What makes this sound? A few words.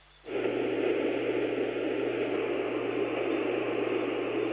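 static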